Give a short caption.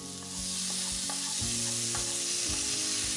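Fennel sizzling in a hot frying pan.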